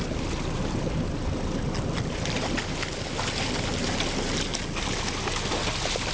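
Steady wind buffeting the microphone over the rush of sea water along the hull of a trolling boat. A few brief splashes come from a hooked ono (wahoo) thrashing at the surface alongside as it is brought to the boat.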